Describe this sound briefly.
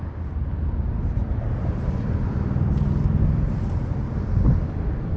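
Wind buffeting the camera microphone, a steady low rumble.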